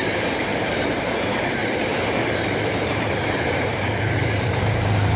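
Passenger train passing close by: a steady rush of wheels on rail as the coaches roll past, with a low hum building in the last couple of seconds as a Metro-North P32AC-DM locomotive draws level.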